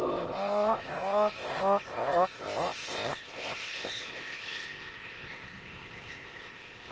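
Atlantic puffin calling: one long held note, then a run of short rising swoops about two a second that grow shorter and fainter and die away about halfway through.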